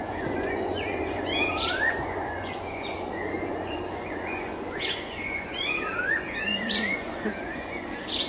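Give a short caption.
Several birds calling together.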